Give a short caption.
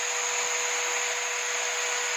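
Electric drill clamped upright in a drill stand as a homemade sanding machine, running steadily with a sanding drum: a continuous motor whine under a hiss. The pitch dips slightly now and then as wooden board pieces are pressed against the drum.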